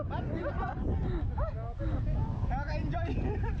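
Several men's voices calling out and exclaiming over one another, with a steady low rumble underneath.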